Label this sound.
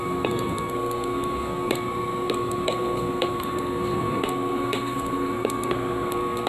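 pen writing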